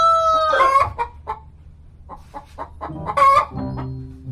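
Rooster crowing, its drawn-out last note ending about a second in, followed by hens clucking and one short loud call.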